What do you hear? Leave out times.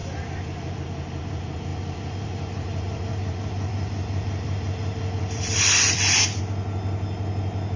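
Diesel-electric locomotive pulling a passenger train out of the station and passing close by, its engine running with a steady low drone that swells as it goes past.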